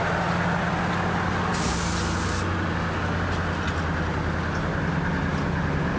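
Garden-scale model diesel locomotive running with a steady, engine-like drone as it hauls its train, with a short hiss about two seconds in.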